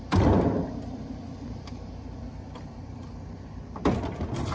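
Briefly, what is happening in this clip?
A small refrigerator being rocked and pushed into a pickup truck's bed.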